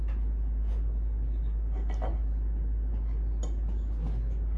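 A fork clicking and scraping lightly against a plate while cutting French toast: a few scattered faint clicks, over a steady low hum.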